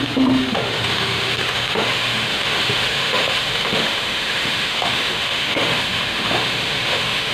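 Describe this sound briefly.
Chopped beef offal sizzling in hot oil in a wok as it is sautéed with onion and garlic.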